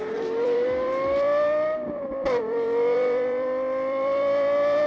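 A car engine accelerating hard, its pitch climbing. About two and a half seconds in there is a sharp drop with a click, like a gear change, and then the pitch climbs again.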